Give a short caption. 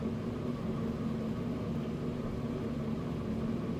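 Steady mechanical hum holding several tones.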